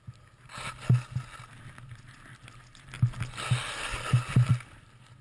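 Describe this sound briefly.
Skiing fast through deep, bumpy powder, heard through the skier's own worn camera.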